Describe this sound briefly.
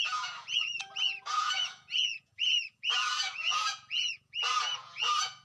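A group of goslings peeping continuously: rapid, high-pitched calls, each a quick rise-and-fall, in overlapping bursts. These are contact calls to their siblings and mother.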